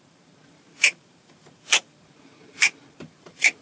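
Finger snaps: four sharp, dry clicks, about one a second, with silence between them.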